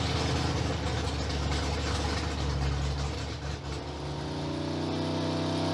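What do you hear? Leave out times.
Supercharged 565-cubic-inch big-block Chevy V8 running on an engine dyno.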